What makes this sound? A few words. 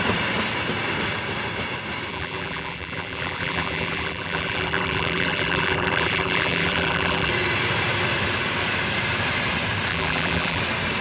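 train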